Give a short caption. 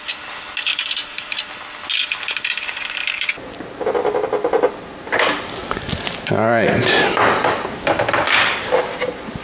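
Small hand tools and metal screws, nuts and bolts clicking and clattering against a hard plastic RC truck body and the bench as the body hardware is tightened and the body handled. The clicks come irregularly, in bunches, with quieter gaps between them.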